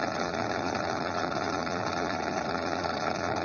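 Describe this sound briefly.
Twin inboard engines of a performance powerboat idling steadily through open transom exhaust pipes. They are run out of the water on the trailer, cooled by garden-hose water.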